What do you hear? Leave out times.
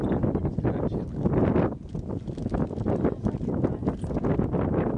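Wind buffeting the microphone: a low, gusty rumble that rises and falls, with a few short knocks over it.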